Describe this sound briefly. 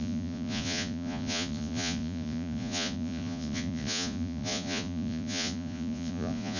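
Plastic layers of a YuXin 9x9x9 puzzle cube being turned by hand, a short scraping click with each turn, coming at an uneven pace with a pause now and then.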